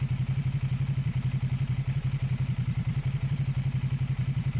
Sound effects > Other mechanisms, engines, machines
puhelin clip prätkä (3)
Description (Motorcycle) "Motorcycle Idling: distinctive clicking of desmodromic valves, moving pistons, rhythmic thumping exhaust. High-detail engine textures recorded from close proximity. Captured with a OnePlus Nord 3 in Klaukkala. The motorcycle recorded was a Ducati Supersport 2019."
Ducati, Motorcycle